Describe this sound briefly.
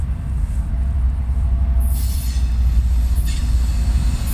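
CSX ES40DC diesel locomotive 5295 sounding its air horn for a grade crossing: a long blast, a short toot and another long blast.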